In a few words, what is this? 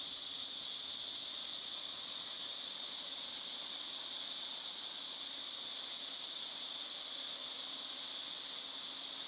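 hiss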